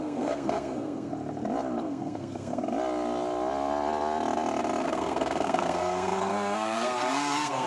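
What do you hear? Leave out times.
Motocross dirt bike engine being ridden hard.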